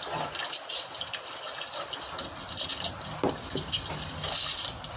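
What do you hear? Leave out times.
Water splashing and sloshing as a white plastic pipe is driven down into the sea again and again from the bow of a small outrigger boat, to scare fish toward the nets.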